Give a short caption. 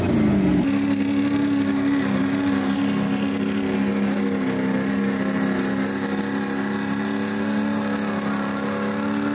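Lifted pickup truck's engine held at high, steady revs while pulling, its tires spinning on wet pavement, over a constant high hiss.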